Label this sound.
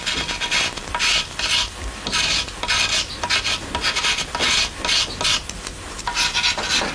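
scraper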